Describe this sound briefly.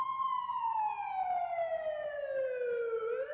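Emergency siren wailing in a slow rise and fall.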